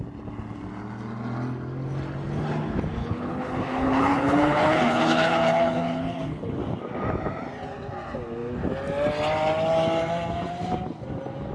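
Lamborghini Aventador V12 accelerating hard, its engine note climbing in pitch, dipping briefly about two-thirds of the way through and climbing again.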